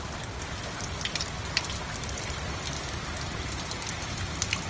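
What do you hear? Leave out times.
Steady rain falling, with many sharp, close drop impacts ticking irregularly over the even hiss.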